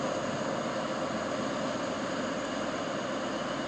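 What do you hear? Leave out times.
Diesel engine of an InterCity 125's Class 43 power car working as the HST pulls out.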